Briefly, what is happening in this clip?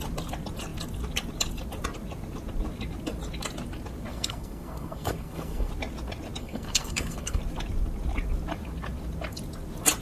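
Close-miked chewing and biting of spicy tteokbokki rice cakes, with many short wet mouth clicks, louder and busier in a couple of stretches.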